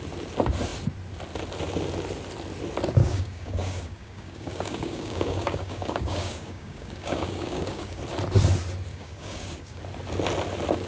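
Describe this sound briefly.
Rubber-gloved hands squeezing and crumbling clumps of gym chalk mixed with fine sand, giving irregular soft crunching and crackling with now and then a sharper crack, and powder sifting through the fingers.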